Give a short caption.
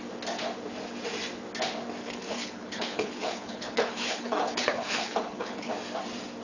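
Scattered taps, knocks and rubbing from a foam sheet and hand tools being handled and cut on a work board, over a steady hum.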